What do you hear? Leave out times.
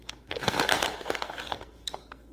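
A plastic snack pouch crinkling in bursts as it is handled and shaken to sprinkle seed topping.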